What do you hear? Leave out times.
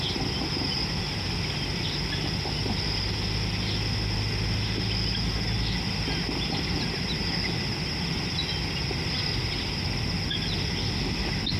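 Outdoor ambience dominated by a steady, high-pitched insect chorus, with a low steady rumble underneath and scattered brief clicks and chirps.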